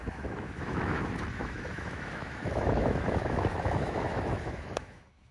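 Wind buffeting the microphone of a camera moving along a road, over a low rumble of road noise. There is a single sharp click near the end, and then the sound drops away suddenly.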